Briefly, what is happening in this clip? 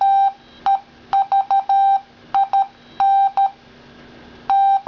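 Android phone's MorseRing ringtone for an incoming call: a single steady beep tone keyed on and off in Morse code dots and dashes, spelling out the caller's name.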